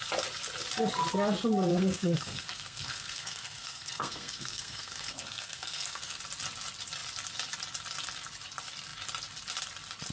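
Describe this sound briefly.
Ginger and garlic frying in oil in a nonstick wok, sizzling steadily.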